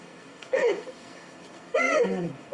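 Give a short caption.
A woman sobbing.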